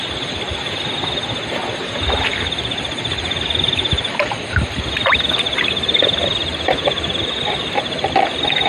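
Shallow stream water splashing and sloshing as an otter wades and dips its head hunting along the muddy bank, with several sharp splashes and knocks, the loudest about four and a half and six and a half seconds in. A steady high pulsing trill of the night chorus runs behind.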